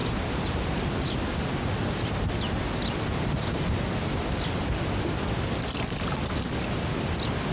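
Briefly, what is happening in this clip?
Small ripples gently lapping at the shallow edge of a lake, faint and steady with scattered small ticks.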